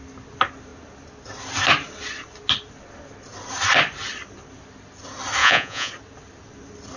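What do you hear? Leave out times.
A kitchen knife slicing a raw potato into thin slices on a plastic cutting board.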